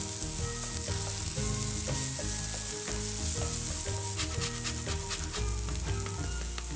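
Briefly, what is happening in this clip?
Garlic, shallots and halved cherry tomatoes sizzling steadily in hot olive oil in a frying pan, stirred with a wooden spatula.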